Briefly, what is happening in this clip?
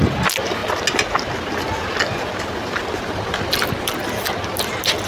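Close-miked chewing of a mouthful of instant noodles.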